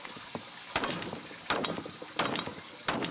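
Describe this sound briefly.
Water splashing and sloshing in irregular bursts over a steady hiss.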